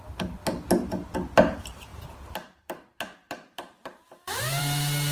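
A small hammer taps wooden plugs into screw holes in a pine shelf side, a run of light, quick knocks. About four seconds in, a handheld electric sander with a round pad starts up and runs with a steady hum.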